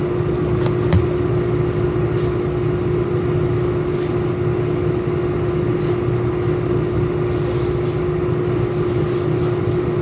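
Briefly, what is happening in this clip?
A steady machine hum with one constant tone, broken by three small clicks.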